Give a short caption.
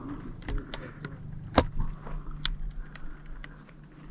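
Scattered light clicks and knocks of handling noise.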